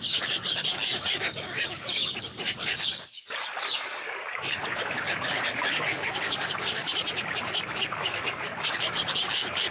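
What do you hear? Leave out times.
A flock of ducks quacking in a dense, continuous chorus that breaks off briefly a few times.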